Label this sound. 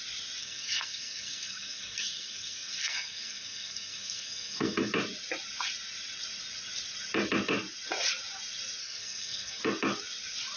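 frying pan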